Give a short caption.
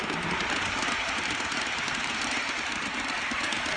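G-scale model trains running on garden-railway track.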